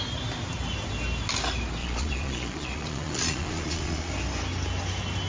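Street traffic rumbling steadily, with four sharp clicks near the middle.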